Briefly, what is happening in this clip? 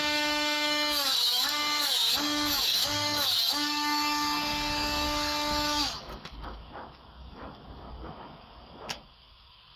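Small cordless rotary tool running at a steady high pitch, its pitch sagging briefly each time it bites into the plastic radiator-grille frame.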